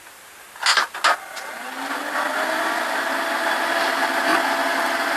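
Two loud clicks as the power is switched on, then the 1990 Vendex Headstart III PC's cooling fan and 30 MB hard drive spin up with a rising whine that settles into a steady whir.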